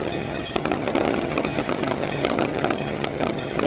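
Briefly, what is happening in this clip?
A continuous fireworks barrage: aerial bursts and firecrackers going off in rapid, overlapping bangs and crackles, with no break.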